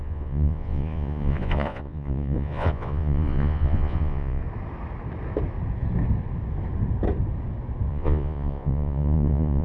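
Small go-kart engine running with a steady low rumble, wind buffeting the microphone, and a few sharp knocks or rattles spread through it.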